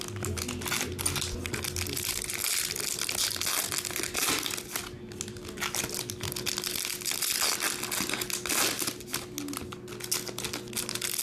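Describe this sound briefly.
Foil wrappers of baseball card packs crinkling and tearing as the packs are ripped open and handled, in irregular spells of rustling.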